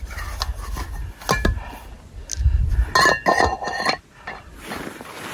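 Small items of camp tea gear clinking and knocking as they are handled on a rock, with a quick run of knocks about three seconds in and a soft hiss near the end.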